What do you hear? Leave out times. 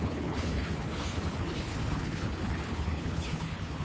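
Motor vehicle engine running steadily with road traffic noise.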